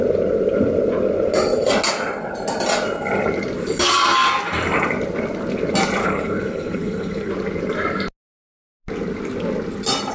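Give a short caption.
A metal spatula scraping and knocking against a steel wok as jackfruit curry is stirred, over a steady hiss of the gas burner and the simmering pan.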